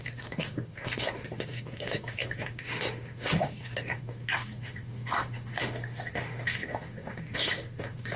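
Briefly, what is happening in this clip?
Dog eating soft homemade food of chicken, rice and vegetables from a bowl.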